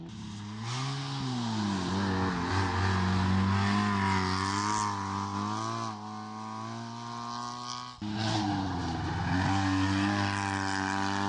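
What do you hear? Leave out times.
Small race car engines revving hard through tight slalom bends, several cars in turn. Each engine note climbs under acceleration and drops away abruptly at each lift off the throttle or gear change.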